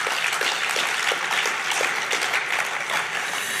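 Audience applauding, a fairly faint, steady patter of clapping.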